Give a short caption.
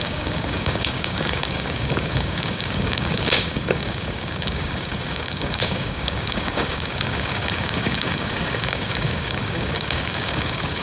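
Firewood burning in a fire stand, crackling with irregular sharp pops over a faint steady hiss.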